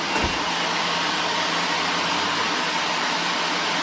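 Personal countertop blender running steadily, its motor whirring as it blends a smoothie of banana, mango, dates and avocado. There is a single low thump about half a second in.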